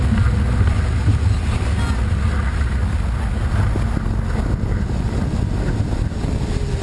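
Small boat's outboard motor running steadily under way while towing a tube, mixed with a steady rush of wind and water.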